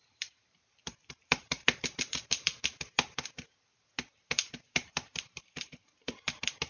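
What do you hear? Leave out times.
An ink pad's plastic case dabbed repeatedly onto a large rubber leaf stamp on a clear acrylic block, making a string of quick sharp taps. A few spaced taps come first.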